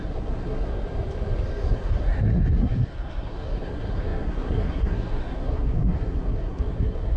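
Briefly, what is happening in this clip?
Wind buffeting the microphone and tyre rumble from a road bike riding along a paved road, a steady uneven low rush.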